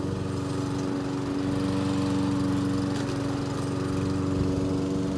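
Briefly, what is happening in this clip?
Toro walk-behind lawn mower's small engine running steadily while cutting grass.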